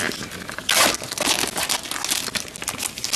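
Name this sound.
plastic wrap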